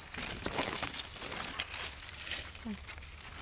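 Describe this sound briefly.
A steady high-pitched chorus of forest insects, with short rustles of leaf litter and a knife scraping in the soil as mushrooms are cut from the ground.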